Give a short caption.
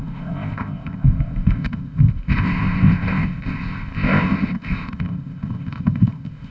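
Under way on a racing sailboat: a steady rush of wind on the microphone and water along the hull, with irregular clicks and rattles from lines and deck gear while the sails are worked.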